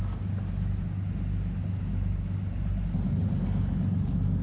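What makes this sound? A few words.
boat engine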